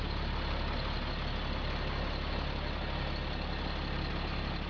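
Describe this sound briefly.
Caterpillar C7 inline-six turbo diesel of a 2007 Sterling L-Line dump truck running steadily.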